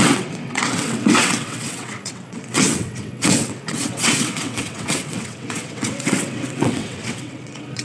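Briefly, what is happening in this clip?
A plastic-wrapped cardboard parcel being handled and torn open: crinkling plastic and rustling paper and cardboard in scattered sharp crackles.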